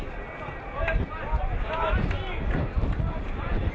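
Several short shouted calls from voices around a football pitch, over a steady low rumble.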